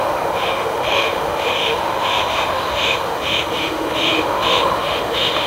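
Insects chirping in short, uneven high bursts, two or three a second, with a faint steady hum underneath.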